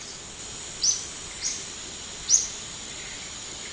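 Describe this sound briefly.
Forest ambience: a steady high insect drone.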